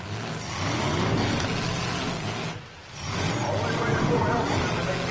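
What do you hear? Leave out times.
Demolition derby car engines running and revving, their pitch rising and falling several times as the jammed-together cars push against each other. The sound drops out briefly a few times.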